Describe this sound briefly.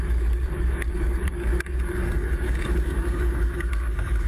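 Heavy wind buffeting on a bicycle-mounted camera while riding.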